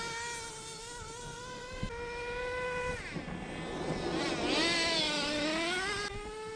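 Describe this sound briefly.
Traxxas T-Maxx nitro RC monster truck's small two-stroke glow engine running at high revs, a high-pitched steady note that drops and climbs again several times as the truck slows and speeds back up.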